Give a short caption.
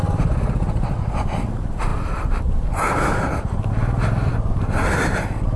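Single-cylinder Royal Enfield Himalayan 411 motorcycle engine running as the bike is ridden over a sandy off-road track.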